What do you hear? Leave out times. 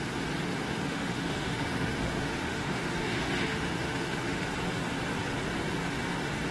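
Steady hiss of a pot of water heating on a stovetop as it comes to the boil.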